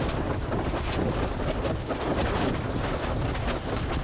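Wind buffeting the microphone on a sailboat under way. A thin, steady high tone comes in about three seconds in.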